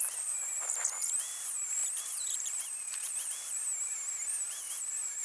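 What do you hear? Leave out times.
Angle grinder grinding into a steel bar, a high whine that rises and dips in pitch as the disc is pressed into the metal and eased off.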